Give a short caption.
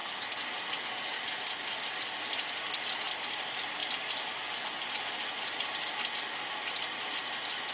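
A thin stream of tap water running from a faucet into a sink basin: a steady trickling splash with many fine droplet ticks.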